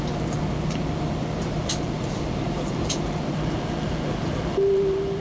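Airbus A319 cabin noise while taxiing: a steady engine hum and rumble with a few light clicks. Near the end a two-tone passenger-address chime sounds, a lower tone followed by a higher one.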